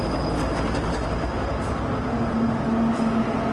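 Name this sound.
freight train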